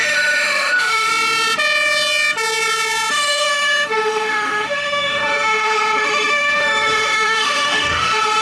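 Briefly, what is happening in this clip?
Diesel engines of fire engines pulling out, growing louder.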